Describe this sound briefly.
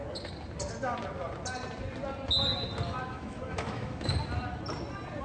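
Basketball bouncing on a hardwood gym floor during play, a string of short sharp knocks through the whole stretch.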